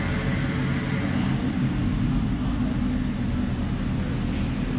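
Steady low rumble of car engine noise echoing in a concrete parking garage.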